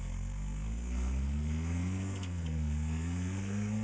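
Toyota rock crawler's engine running under load as the truck climbs a rock ledge, its revs rising and falling in slow swells as the throttle is worked.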